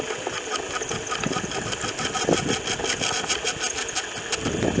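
An engine idling steadily, with a fast run of high-pitched ticks over it.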